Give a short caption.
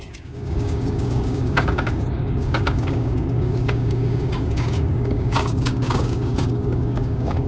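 Dry crumbled material sprinkled from a cup onto the top of a worm bin: faint rustling with many light ticks.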